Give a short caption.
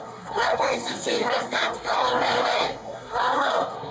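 Crowd of protesters shouting a chant in unison, short loud phrases repeated in a steady rhythm with brief gaps between them.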